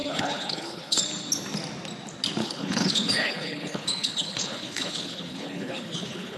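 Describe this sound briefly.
Pickup basketball game on a hardwood gym floor: a basketball bouncing with sharp knocks, players' sneakers on the court, and players' voices calling out, all echoing in the large hall.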